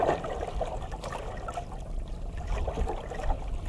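Water sloshing and lapping against the hull of a small outrigger boat, over a low rumble.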